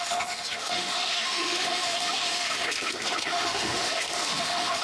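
White vinegar poured in a steady stream into a pot of hot milk, splashing loudly throughout: the acid being added to curdle the milk into cheese curds and whey.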